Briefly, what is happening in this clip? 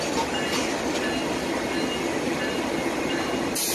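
CN freight train rolling past, its diesel locomotives running and steel wheels squealing thinly and clacking over the rails.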